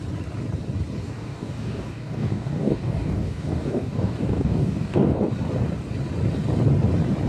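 Wind buffeting the microphone of a camera moving at speed along a dirt road, a loud low rush that swells and dips, with brief knocks about two and a half and four and a half seconds in.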